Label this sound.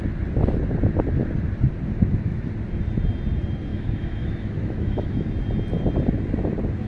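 wind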